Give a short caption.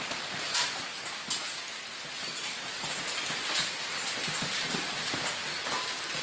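Hailstorm: hail and rain pouring down in a dense, steady hiss, with many sharp ticks and cracks of hailstones striking the ground and nearby surfaces.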